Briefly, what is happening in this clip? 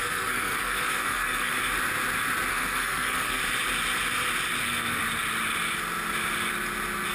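Snowmobile engine running steadily while riding along a groomed snow trail, its pitch slowly rising and falling with the throttle, under a steady hiss of track and wind noise.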